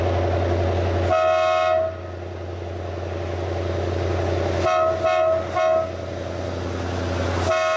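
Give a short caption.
TCDD DE24000-class diesel-electric locomotive's engine running with a steady heavy drone, while its multi-tone air horn sounds several times.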